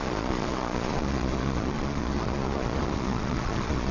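Steady wind rush on the microphone of a moving KTM 1290 motorcycle, with the engine running underneath.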